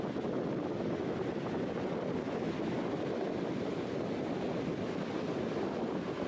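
Steady rush of wind on the microphone mixed with ocean surf on the beach.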